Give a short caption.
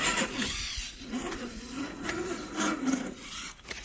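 1/10 scale rock crawler's 550 brushed electric motor and metal gearbox whining, pitch rising and falling with the throttle as the truck climbs on ice.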